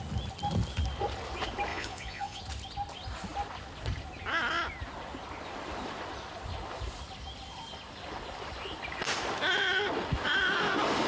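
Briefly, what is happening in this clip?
Lakeside wildlife ambience: birds chirping and calling on and off over a steady high insect buzz.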